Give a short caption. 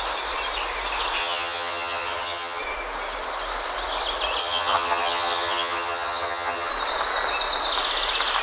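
Dawn chorus: several songbirds singing at once in overlapping phrases of rapid repeated high notes, over a steady hum of distant city traffic.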